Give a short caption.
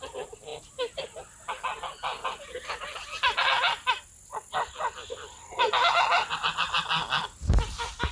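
A flock of white domestic geese honking, many calls overlapping in clusters with short gaps between.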